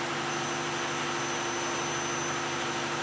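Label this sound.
boat engine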